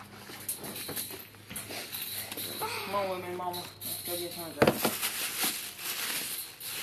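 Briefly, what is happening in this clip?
Cardboard shoe boxes and tissue paper being handled: irregular knocks, taps and rustling as lids go on and boxes are moved about.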